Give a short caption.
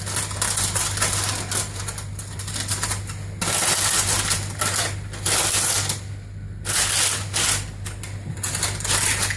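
Rapid clattering taps in several short bursts.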